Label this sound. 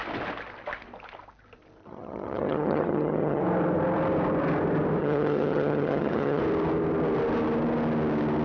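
aircraft engine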